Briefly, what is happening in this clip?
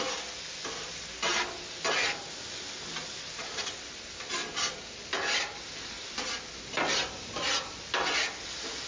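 Chicken with frozen peas and carrots frying on a Blackstone flat-top griddle, a steady sizzle.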